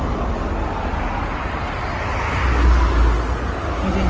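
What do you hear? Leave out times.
Road traffic going past close by: a steady rush of tyres and engines that swells as cars pass.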